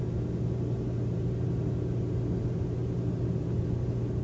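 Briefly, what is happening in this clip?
Steady low mechanical hum.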